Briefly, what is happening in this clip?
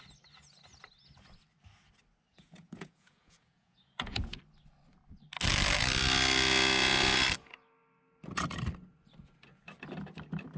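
Clicks and light knocks of the washer and nut going back onto the lawn tractor's steering shaft.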